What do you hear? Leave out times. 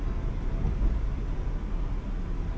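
Steady low rumble of road and engine noise from a vehicle driving along.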